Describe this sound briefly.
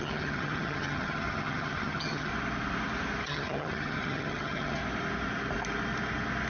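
Sharp metallic clicks and clinks over a steady mechanical hum.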